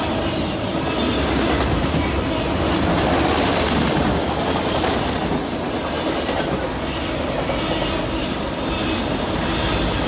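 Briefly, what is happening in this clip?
Freight train of enclosed autorack cars rolling past at speed: a steady rumble and clatter of steel wheels on the rails, with the car bodies rattling.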